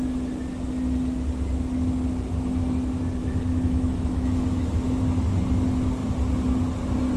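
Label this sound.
light rail train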